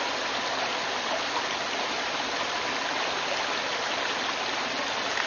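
Shallow creek running over rocks and stones, a steady water sound.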